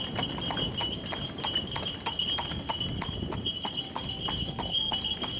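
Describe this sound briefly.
A carriage horse's hooves clip-clopping on asphalt at a steady walking pace as it pulls a horse-drawn carriage, over a steady high-pitched tone.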